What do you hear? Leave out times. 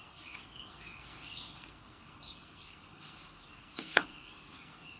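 Gloved hands handling the dismantled piston parts of a 1950s Aerite foot tyre pump.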